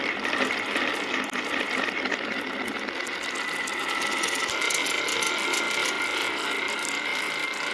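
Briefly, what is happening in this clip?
Glass marbles rolling down a carved wooden zigzag marble-run track, a continuous rattle of many small clicks as they knock against the track walls and each other.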